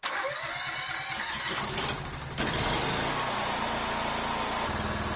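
Honda EM5000SX generator's single-cylinder engine, converted to run on propane, started cold: it catches suddenly about a quarter second in and then runs steadily.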